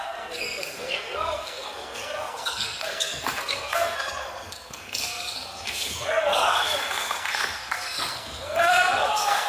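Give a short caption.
Indoor volleyball play echoing in a large sports hall: repeated sharp hits of the ball, with players' short shouts and calls in bursts through the rallies.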